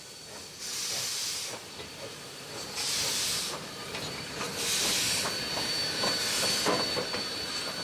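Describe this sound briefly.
Steam locomotive 3265, a C32-class 4-6-0, moving slowly past.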